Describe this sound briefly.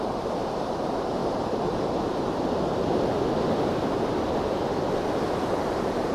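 Gentle ocean surf.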